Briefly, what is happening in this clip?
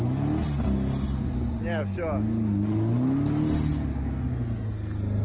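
Modified UAZ 4x4's engine revving hard under load as it crawls through deep mud.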